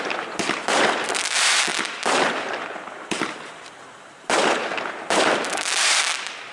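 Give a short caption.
Aerial fireworks bursting overhead in a rapid series of sharp bangs, each trailing off as it fades.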